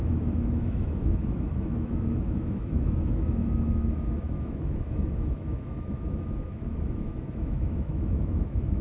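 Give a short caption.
Engine and tyre road noise heard from inside a moving car's cabin, a steady low drone with a few faint rising and falling whines.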